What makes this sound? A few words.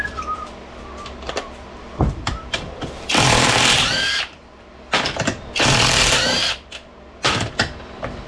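power wrench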